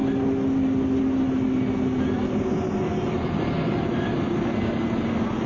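Cummins-engined MCW Metrobus double-decker heard from inside the passenger saloon, engine and driveline running on the move with a steady drone and whine. A little under halfway through one strong tone fades, and the pitch then slowly falls as the bus eases off.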